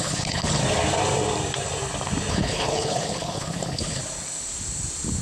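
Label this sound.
elephant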